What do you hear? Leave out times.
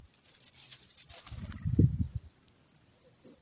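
Pipit nestlings begging with a rapid, high-pitched twittering of thin chirps, thickest as an adult pipit comes to the nest to feed them.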